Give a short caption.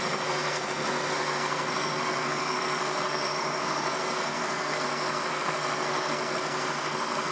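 MaK 6M551AK six-cylinder, four-stroke, medium-speed marine diesel engine running steadily on a test run after its rebuild, heard loud and close in the engine room.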